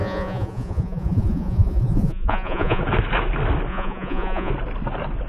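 A largemouth bass splashing at the water's surface as it is released by hand, a choppy run of splashes from about two seconds in. A short voice sound comes at the very start.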